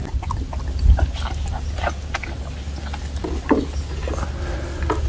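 A beagle eating grilled beef scraps off a wooden cutting board: a run of short, irregular wet smacks and clicks of licking and chewing, over a low steady rumble.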